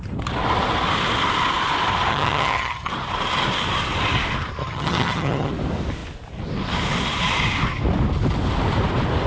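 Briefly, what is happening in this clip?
Skis sliding and scraping over firm, wind-scoured snow during a downhill run, with heavy wind buffeting the microphone.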